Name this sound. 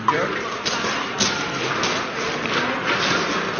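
footsteps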